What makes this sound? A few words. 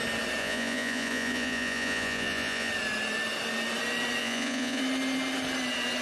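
electric mixer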